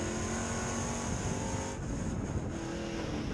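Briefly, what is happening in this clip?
Street stock race car's engine heard from inside the cockpit under racing load.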